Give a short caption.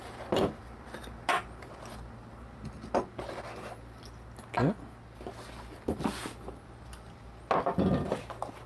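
Scattered knocks and clatters of the parts of a Flair Neo manual espresso press being taken out of a foam-lined hard case and set down on a wooden table: a handful of separate knocks.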